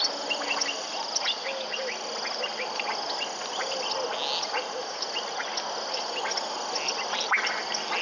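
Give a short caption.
Frogs calling from a marsh.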